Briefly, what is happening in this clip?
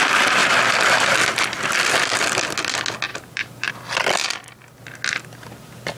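Candy packaging handled close up: a cardboard candy box and its crinkly wrapper being opened.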